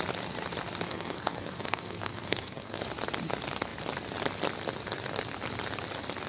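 Steady rain falling, an even hiss with many sharp drop hits ticking close by.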